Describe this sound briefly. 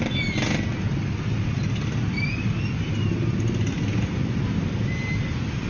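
Motorcycle engine running steadily while riding, with road noise, and a few short high chirps over it.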